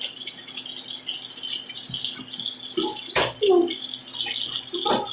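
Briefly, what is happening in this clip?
A large stockpot of seafood-boil water boiling under its lid, a steady bubbling hiss with a faint hum beneath. A few sharp knocks cut through.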